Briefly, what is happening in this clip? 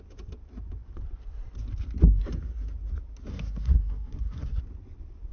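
Hands working on a truck toolbox lid's latch and release cable: scattered light metal clicks and knocks over a low rumble on the microphone.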